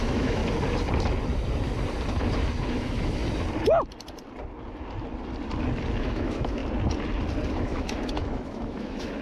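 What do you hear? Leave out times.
Full-suspension enduro mountain bike riding down a dirt trail: steady rolling and rattling of tyres and bike.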